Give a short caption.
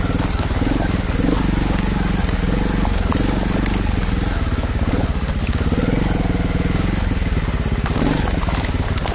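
Trials motorcycle engine running at low revs as it rides down a rocky track, with loose stones crunching and knocking under the tyres.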